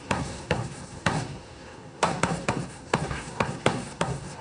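Chalk writing on a blackboard: a quick, irregular run of sharp taps and short scrapes as letters are written.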